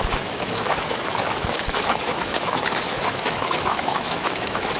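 Hooves of a large herd of goats clattering on a dirt road: a dense, steady stream of small clicks and scuffs.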